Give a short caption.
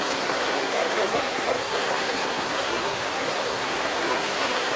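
Steady rush of flowing water.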